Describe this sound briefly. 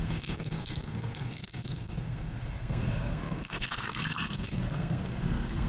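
Liquid marinade, dark soy and oyster sauce among it, poured onto raw sliced beef in a glass bowl.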